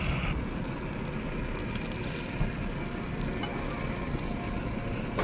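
Whole herb-stuffed trout sizzling on a grill as a steady hiss, with a couple of short knocks, one about two and a half seconds in and one near the end.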